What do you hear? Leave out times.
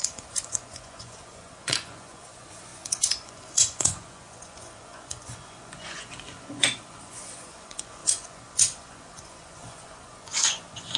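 Small plastic Lego bricks being handled and pressed together.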